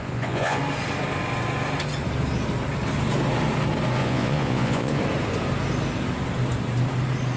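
Steady low mechanical hum, with a single sharp click about half a second in.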